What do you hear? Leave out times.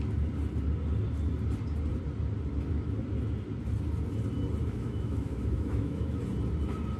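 A steady low rumble of background noise, with a few faint clicks.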